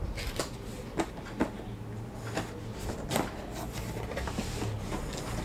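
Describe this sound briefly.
Cardboard headset box being opened by hand: the lid flap and tab pulled open with scattered knocks, clicks and scrapes.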